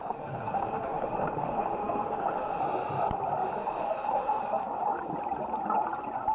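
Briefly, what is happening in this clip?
Underwater scuba breathing, heard through a camera housing.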